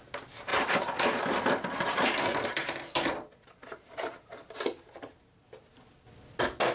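A cardboard box being opened and emptied: rustling and scraping of the packaging for about three seconds, then light clattering as the test leads and probes are laid on a wooden workbench, with a few sharper knocks near the end.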